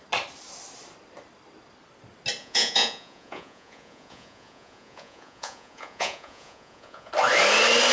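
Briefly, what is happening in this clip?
A spoon scrapes and knocks against a plate and a plastic bowl, in short separate strokes.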